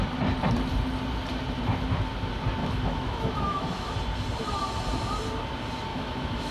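Electric commuter train running, heard from inside the driver's cab: a steady rumble of wheels on rail with a few sharp clicks about half a second in, over a faint steady whine.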